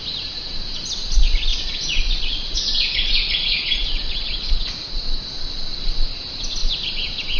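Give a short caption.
Tropical wetland ambience: a steady high-pitched insect drone.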